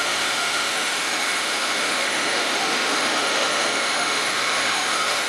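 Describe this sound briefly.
Dyson DC07 upright vacuum cleaner running steadily with a high whine, vacuuming cat litter off a carpet, with its post-motor HEPA filter removed.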